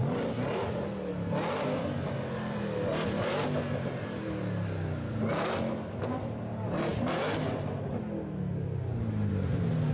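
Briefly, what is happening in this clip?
A performance car's engine being revved.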